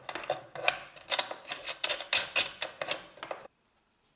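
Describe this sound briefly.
Hands handling a plastic 936B soldering station and its iron: a string of clicks, taps and rattles from the case, cable and the iron's connector.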